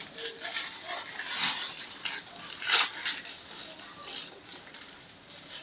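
Aluminium foil crinkling and tearing in short, irregular bursts as it is peeled off a baked roll by hand.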